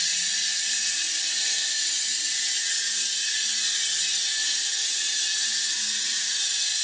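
Stone cutting machine's rotating tool grinding into a stone block, making grooves: a loud, steady, high-pitched hissing grind.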